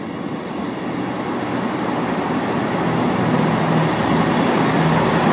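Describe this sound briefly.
Northern Class 158 diesel multiple units on the move: diesel engines running under a steady rumble of wheels on rail.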